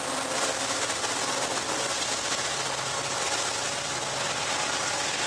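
Steel wheels of loaded-style open-top ore hopper cars rolling past on the rails, a steady rushing rumble with no break.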